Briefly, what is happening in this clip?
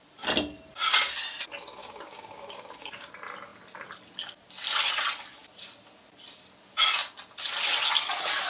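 A run of kitchen cooking sounds.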